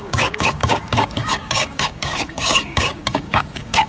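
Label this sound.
spoon stirring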